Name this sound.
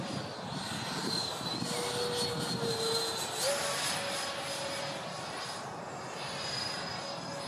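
RC jet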